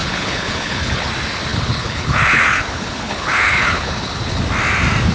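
A crow cawing three times, about a second apart, starting about two seconds in, over a low steady rumble.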